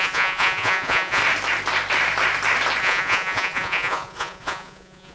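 A small group clapping, a dense patter of applause that dies away about three and a half seconds in with a couple of last lone claps.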